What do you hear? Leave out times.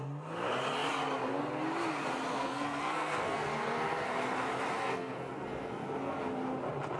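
BMW 340i's turbocharged 3.0-litre inline-six, tuned with full bolt-ons, accelerating hard, heard from inside the cabin.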